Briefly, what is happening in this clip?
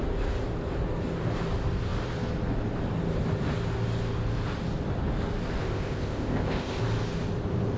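A 6.5-metre RIB running through choppy sea: the engine's steady hum under water rushing past the hull and wind buffeting the microphone.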